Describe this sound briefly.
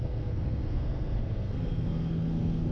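Kenworth W900 semi truck's diesel engine and road noise heard from inside the cab while driving: a steady low drone.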